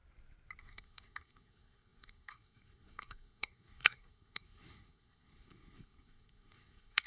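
Bicycle being ridden, with scattered sharp clicks and light rattles from the frame and parts, then a louder run of knocks and rattling near the end.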